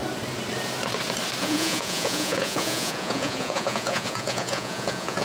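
Food sizzling in a frying pan with a steady hiss, while a slotted spatula scrapes and taps against the pan, the taps coming more often in the second half.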